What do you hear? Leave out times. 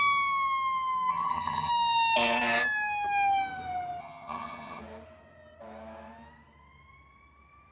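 Fire truck siren wailing.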